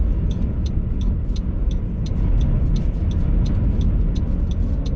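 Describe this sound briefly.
Strong gusty wind buffeting a parked car, heard from inside the cabin as a steady low rumble.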